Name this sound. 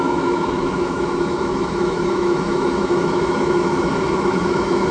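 flow bench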